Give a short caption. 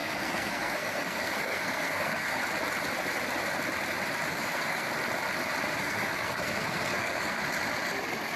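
Water gushing without a break from a deep tube well's outlet pipe and splashing into the round basin below it: a steady rushing splash.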